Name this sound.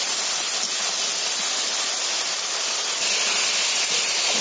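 frying food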